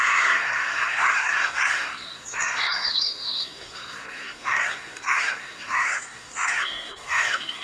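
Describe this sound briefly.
Crows cawing: a dense run of overlapping harsh calls.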